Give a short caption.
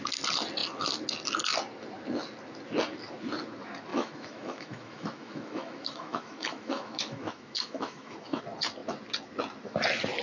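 Close-miked eating by hand: fingers squishing and mixing rice and food on a steel plate, with many short wet clicks of the mouth and chewing.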